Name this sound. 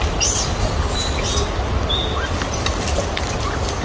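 footsteps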